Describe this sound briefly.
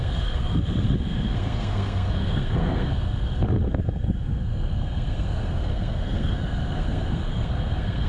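Steady wind rush on the microphone while riding a bike.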